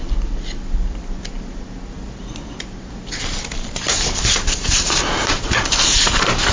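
Paper instruction booklet being leafed through, with a few faint page flicks, then louder rustling and crinkling of paper from about three seconds in as the booklet is opened out and pressed flat on a desk.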